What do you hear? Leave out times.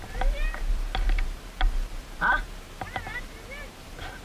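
Indistinct voices in short bursts of a few words, with a few sharp clicks or crunches.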